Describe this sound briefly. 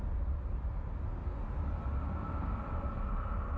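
Wind rumbling on a phone microphone: a loud, steady low rumble that flutters constantly, with a faint high hiss above it.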